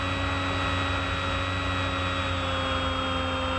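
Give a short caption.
Icon A5 model airplane's motor and propeller heard from the plane itself: a steady pitched drone that steps with the throttle.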